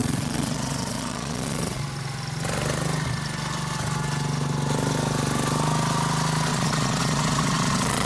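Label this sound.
truck engine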